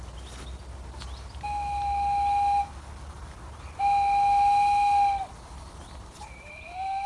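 Three long, steady whistle-like notes at the same pitch, each about a second and a half long with short gaps between; the third slides up into the note and falls away at its end.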